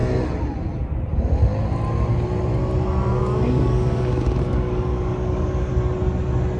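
Motor vehicle going by on the road, its engine note falling in pitch as it passes, over a steady low traffic rumble and engine hum.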